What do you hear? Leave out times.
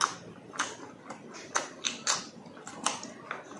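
Close-up eating sounds.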